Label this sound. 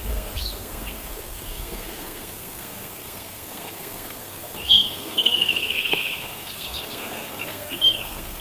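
bird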